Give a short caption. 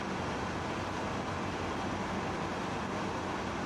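Steady road noise of a car driving at speed, heard from inside its cabin: an even rush of tyres on asphalt over a low engine hum, unchanging throughout.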